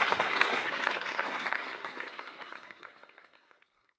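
Audience applauding, the clapping fading away over about three and a half seconds.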